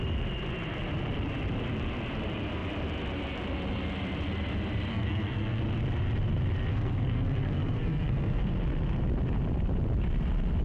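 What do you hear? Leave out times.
Boeing 747-400 jet engines passing low overhead: a loud roar with a high whine that falls in pitch as the jumbo jet flies past and away.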